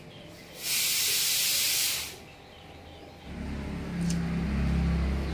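A loud, steady high-pitched hiss lasting about a second and a half. Then, from a little past halfway, the low running drone of a motor vehicle engine.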